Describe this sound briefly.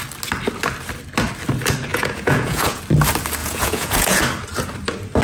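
Plastic cling film being pulled off its roll and stretched and smoothed over a cutting board by hand: a long run of irregular crinkles, crackles and sharp rustles.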